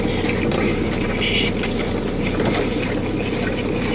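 Chewing and faint wet mouth sounds of people eating burgers, with a few faint clicks, over a steady low hum in a car cabin.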